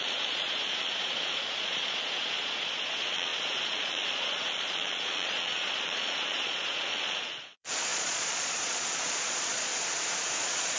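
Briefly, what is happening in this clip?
Waterfall: a steady rush of falling water.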